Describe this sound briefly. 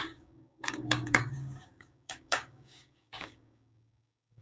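Craft knife cutting and separating a cardboard ring: irregular sharp clicks and short scrapes.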